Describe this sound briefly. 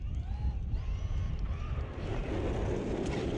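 Traxxas XRT 8S brushless RC truck driving on asphalt in repeated throttle bursts: its motor and drivetrain whine rises and falls in pitch several times, with tyre noise on the pavement.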